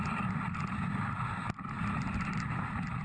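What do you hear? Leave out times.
Dog sled gliding over packed snow: a steady rushing scrape of the runners with small knocks and rattles from the sled, mixed with wind on the microphone.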